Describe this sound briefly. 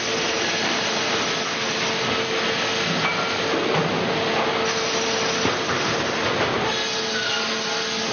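Grey Series 2000 flitching and resaw system running as timber is sawn and fed along its powered roller conveyors. It makes a loud, continuous mechanical din with a steady hum underneath.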